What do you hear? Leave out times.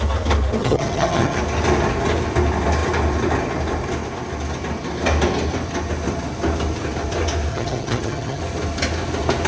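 SUPU SPC600 single-shaft shredder running under load, its rotor chewing waste paper into small pieces. It makes a steady low hum with irregular crunching clicks throughout.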